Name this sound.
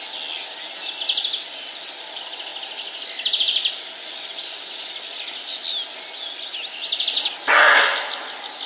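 roe deer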